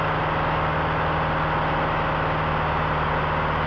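Single-engine light airplane's piston engine and propeller droning steadily in flight, heard inside the cockpit, with a steady low hum under a wide roar of engine and air noise.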